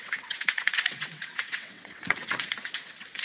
Loch Moidart - Alpheidae (pistol shrimp) Before a Storm
Recorded with an Aquarian Audio h2a hydrophone and a Sound Devices MixPre-3 (mono)
UK